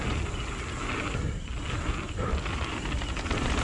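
A mountain bike moving along a dirt trail: wind rushing over the microphone and tyres rolling on the dirt, making a steady rumbling noise with hiss above it.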